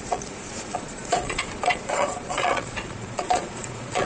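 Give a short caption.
Irregular metallic clicks and clinks of a brake shoe and its fittings being handled and seated against the hub and backing plate of an Ashok Leyland bus's drum brake.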